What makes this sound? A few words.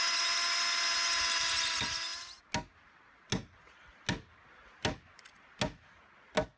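drill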